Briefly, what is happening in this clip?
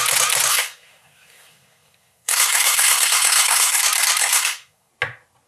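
Canon T90 SLR firing in high-speed continuous drive.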